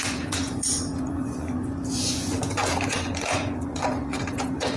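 Scattered light clicks and taps of hands handling a small circuit board and the plastic housing of an LED floodlight, over a steady low hum.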